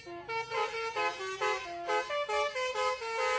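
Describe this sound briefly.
A telolet Basuri horn from a miniature bus's sound module playing a tune.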